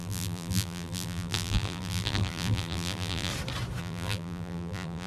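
Fishing pole being shipped back, its sections sliding and rubbing over the seat box and the angler's leg: a run of scraping rubs and light clicks, with a few more clicks near the end.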